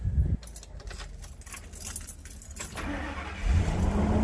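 Keys jangling in the ignition of a 2000 Gulf Stream motorhome, then its Ford Triton V10 gas engine cranking and catching just before the end. On starting it flares up briefly in pitch, then settles toward idle.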